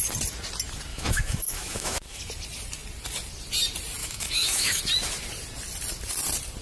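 A babbler caught in a fishing net gives a quick run of high, falling chirps near the end, with a single high note in the middle. In between there is a sharp click about a second in and rustling as the net around the bird is handled.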